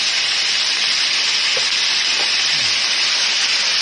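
Diced vegetables sizzling in a frying pan on a stove, stirred with a spoon, a steady hiss.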